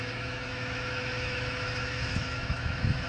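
Steady mechanical hum with a few faint ticks near the end.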